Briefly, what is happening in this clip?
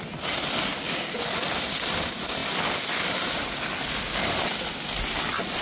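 Flock animals bleating.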